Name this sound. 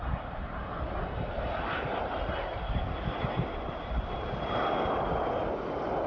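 jet engine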